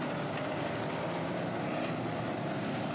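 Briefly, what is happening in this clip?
Several street stock race cars' engines running hard around a dirt oval, the pitch rising and falling again and again as cars go past and around the track.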